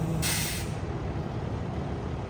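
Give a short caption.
Freightliner garbage truck with a New Way rear loader body idling, with metal clanks from the packer at the tailgate.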